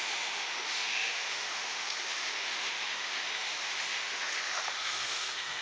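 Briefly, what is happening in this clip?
River water flowing, a steady, even rushing hiss.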